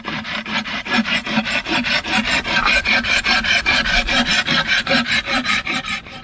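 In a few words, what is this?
hand saw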